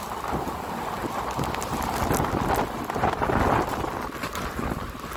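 Wind rushing over the microphone at the doorway of a moving passenger train in rain, over the train's running noise, with scattered raindrop ticks.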